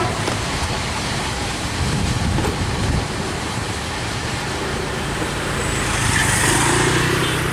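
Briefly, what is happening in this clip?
Freight train wagons rolling along the rails: steady wheel-on-rail running noise that eases slightly as the train moves away.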